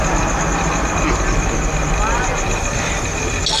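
Steady background noise, a low hum with hiss and a faint pulsing high whine, with a short laugh at the very end.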